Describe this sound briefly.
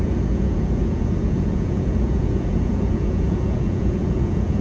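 Cabin noise of an Airbus A320neo climbing out after takeoff, heard from a seat beside the wing: its Pratt & Whitney PW1100G geared turbofans running at climb power with rushing airflow. A loud, even rumble with a faint steady whine over it.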